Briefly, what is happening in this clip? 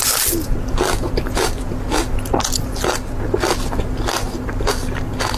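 Close-miked eating: irregular bites and chewing with many crisp, crackling crunches, heaviest in a few clusters, as crunchy raw food such as green onion stalks is bitten and chewed.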